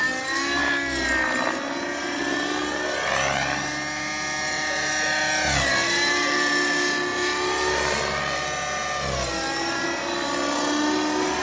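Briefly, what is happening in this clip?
Hirobo SDX radio-controlled helicopter in 3D aerobatic flight.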